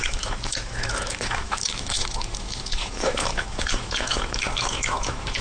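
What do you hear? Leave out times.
Close-up chewing and biting of spicy crayfish tails eaten by hand from a jar: a steady, irregular run of small crunches and wet mouth clicks.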